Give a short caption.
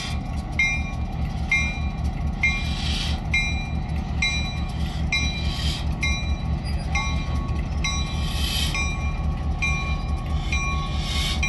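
Diesel switcher locomotive engine running steadily as it passes slowly.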